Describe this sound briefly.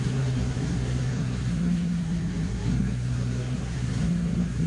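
Honda CBR600RR inline-four engine with a Yoshimura slip-on exhaust running steadily on a rear stand, its pitch stepping up and down a little several times as the bike is shifted up through the gears to program a gear indicator.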